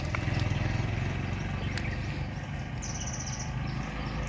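Wind buffeting the microphone, a low rumble that rises and falls, with a few faint clicks of the bait being handled. About three seconds in, an insect gives a short, high, pulsing buzz.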